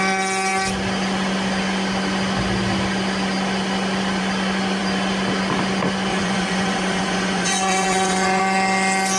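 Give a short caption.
A router table running steadily.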